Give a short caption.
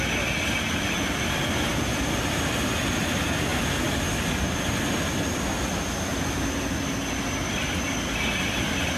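Steady rumble of a tour bus driving along the road, heard from inside the cabin, with a thin steady high whine over it.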